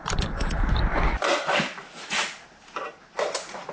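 Handling noise from a hand-held camera: a quick run of clicks and knocks from fingers on the camera body over a low rumble. The rumble then stops suddenly, leaving only a few faint rustles.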